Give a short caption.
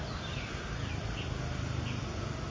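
Steady low rumble of outdoor background noise.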